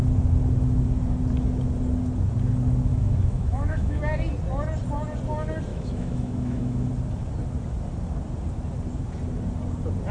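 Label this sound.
crowd voices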